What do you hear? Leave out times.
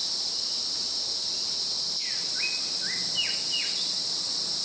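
Tropical rainforest ambience: a steady high-pitched insect chorus, with short, clustered bird chirps that sweep downward now and then.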